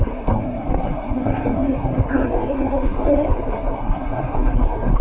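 Tram's electric traction motors whining as it accelerates, two tones rising slowly in pitch over a steady low rumble of wheels on rail, heard from the driver's cab.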